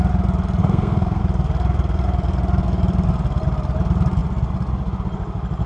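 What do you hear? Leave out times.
Motorcycle engine running while riding uphill on an off-road track, its note rising and falling with the throttle.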